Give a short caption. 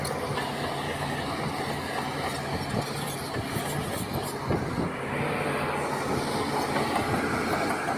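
Crawler bulldozer at work: its diesel engine running steadily while its steel tracks clatter without a break, the engine note shifting a few times as it works.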